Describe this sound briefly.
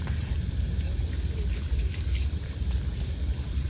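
Sea waves surging and washing ashore, with wind buffeting the microphone; the wash swells louder a few times.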